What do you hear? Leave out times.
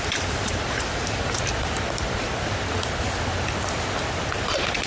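Plastic film lid crinkling and crackling as it is peeled off an Ottogi instant rice tray.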